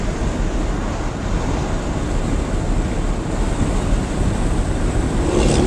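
Steady road and engine noise of a moving car, heard inside the cabin as an even hiss and rumble, with a brief louder rustle near the end.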